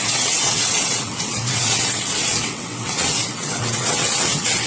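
Cubed chicken frying in butter in a pan, a rising and falling sizzle, over a steady low hum.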